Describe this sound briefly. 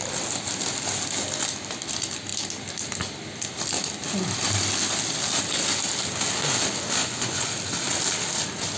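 Thin plastic bag and bubble wrap crinkling and rustling as they are unwrapped by hand, with many small crackles.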